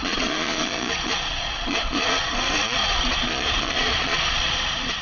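Off-road dirt bike engines heard from the rider's helmet camera, revving up and dropping back again and again as the bikes accelerate and shift along a gravel road, over a steady rush of wind and tyre noise. The sound cuts off abruptly at the end.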